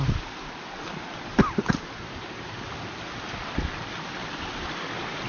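Steady rush of flowing stream water, with two short sharp clicks close together a little under one and a half seconds in.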